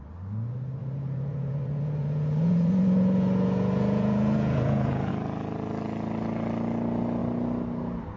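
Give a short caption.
Corvette C3's V8 engine pulling hard as the car drives past.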